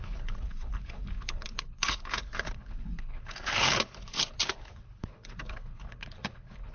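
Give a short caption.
Knocks, thunks and rustling as things are handled and moved about inside a van, over a steady low rumble.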